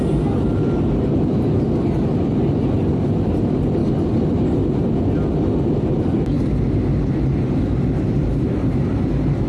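Steady low rumble of an Airbus A320neo's engines and airflow heard inside the passenger cabin, with no change in level.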